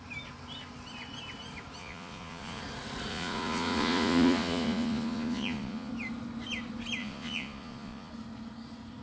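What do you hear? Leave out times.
A motorised three-wheeler passes along the road.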